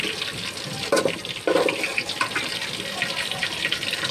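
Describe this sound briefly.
Metal spoon scraping and knocking against an aluminium cooking pot and a steel serving bowl as fried chicken pieces are served out. The scattered clinks and knocks come over a steady hiss.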